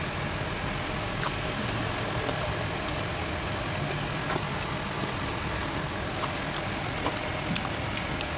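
Steady low room hum with scattered faint clicks and crunches of a person eating crispy fried chicken by hand; one sharper click near the end.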